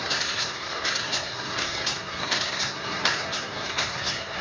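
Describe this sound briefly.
Automatic band saw blade sharpener running: the grinding wheel grinds the blade teeth one after another while the feed pawl clicks the blade along a tooth at a time, in a steady, evenly repeating rhythm.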